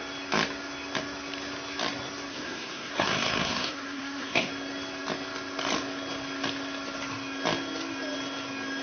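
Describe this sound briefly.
Electric hand mixer running steadily, its beaters whisking eggs and sugar in a bowl.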